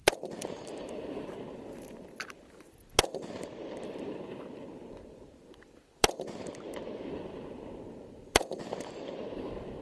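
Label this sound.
rifle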